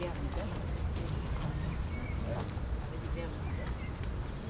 Soundscapes > Urban
Subject : Ambience of the newly built bridge connecting the Cathedral and Pratgraussal sitting near the middle facing east. Quite a few people due to it being recently opened (near the 28th of may) Along with a Triathlon event going on. Date YMD : 2025 06 09 (Monday) Location : Pratgraussal Albi 81000 Tarn Occitanie France. Outdoors Hardware : Tascam FR-AV2, Soundman OKM1 Binaural in ear microphones. Weather : Clear sky 24°c ish, little to no wind. Processing : Trimmed in Audacity. Probably a 40hz 12db per octave HPF applied. (Check metadata) Notes : That day, there was a triathlon going on.